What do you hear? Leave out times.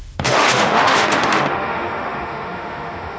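A large explosion: a low rumble.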